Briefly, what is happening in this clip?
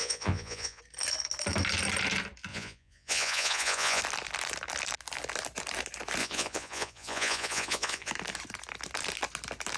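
Gummy candies tumbling out of a glass jar onto a wooden platter.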